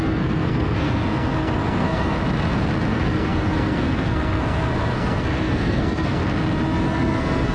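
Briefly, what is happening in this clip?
2004 Kawasaki ZX-6R 636's inline-four engine running at high revs at speed.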